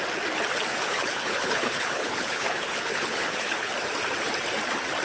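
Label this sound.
river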